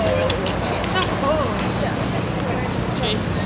Castello, Venise, Italie - Tourists in Venezia
Tourists in Venezia, recorded with Zoom H6
Venice, Italy, 7 November 2013, 11:46